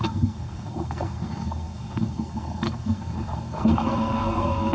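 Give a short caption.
Baby long-tailed macaque crying.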